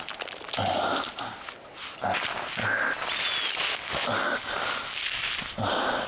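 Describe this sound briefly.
A steady high drone of insects.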